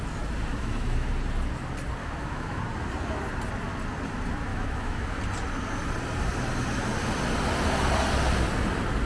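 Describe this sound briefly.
City street ambience: a steady traffic rumble, with a few vehicles swelling past.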